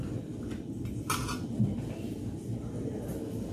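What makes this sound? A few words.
spoon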